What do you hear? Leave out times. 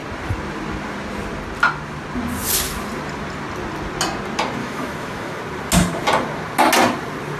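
A few sharp clicks and knocks of kitchen utensils handled on a steel gas stove.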